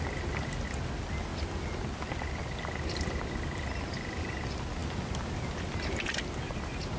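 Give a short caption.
A duck dabbling in shallow water.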